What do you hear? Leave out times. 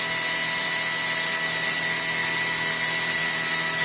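A 250-volt blender's universal (brushed) motor spinning fast on a 12-volt DC supply: a steady high whine with a hiss of brush noise.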